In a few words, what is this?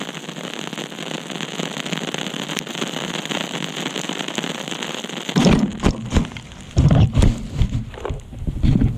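drone buzzer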